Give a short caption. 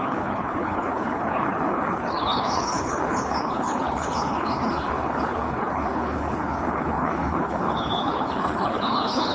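Small birds chirping and calling in scattered short high notes over a steady background hum.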